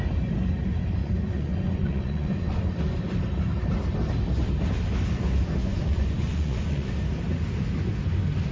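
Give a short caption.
Freight cars of a BNSF manifest train (tank cars, boxcars, covered hoppers) rolling past: a steady low rumble of steel wheels on the rails.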